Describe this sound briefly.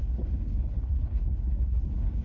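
Steady low rumble of a vehicle driving on a wet dirt road, heard from inside the cabin: engine and tyre noise with no change in speed.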